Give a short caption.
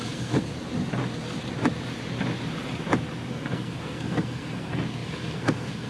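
Windshield wipers of a car sweeping.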